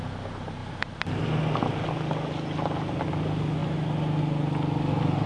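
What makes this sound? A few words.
motor scooter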